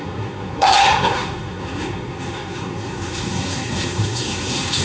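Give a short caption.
Kitchenware clattering.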